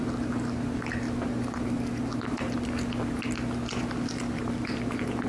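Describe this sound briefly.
A cat eating wet food from a bowl, close up: an irregular run of wet smacking, licking and chewing clicks.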